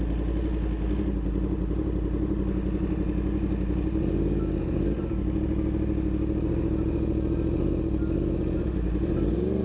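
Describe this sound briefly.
Yamaha R1M's crossplane inline-four engine running through an Austin Racing GP1R exhaust while ridden, its pitch rising and falling several times.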